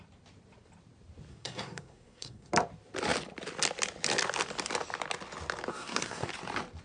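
A plastic bag of metal jump rings being picked up and handled, crinkling and rustling for several seconds from about one and a half seconds in.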